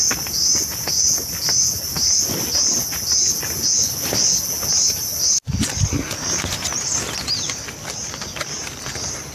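Insects calling in a high trill that pulses about twice a second, over soft footsteps on a dirt trail; about five and a half seconds in, the trill changes to a steady high drone.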